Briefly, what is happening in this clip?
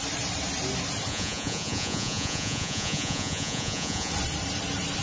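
Steak sizzling in a frying pan on the stove: a steady hiss.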